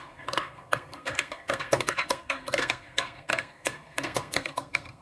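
A spoon stirring coffee in a ceramic cup, clinking against the cup's sides in rapid, irregular clicks.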